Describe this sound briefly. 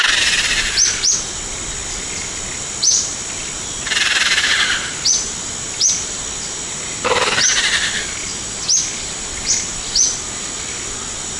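Nature-ambience soundtrack.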